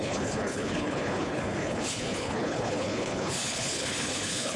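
BOY 35 E injection moulding machine opening its mould over a steady, loud din. There is a click about two seconds in and a hiss from about three and a half seconds until near the end.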